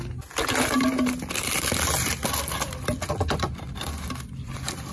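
Bamboo poles being handled and shifted on ground strewn with dry leaves and grass: a crackling rustle broken by a few sharp knocks, the loudest about three and a half seconds in.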